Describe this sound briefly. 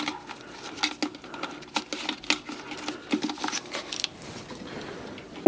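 A furnace draft inducer's blower housing being handled and fitted onto the collector box.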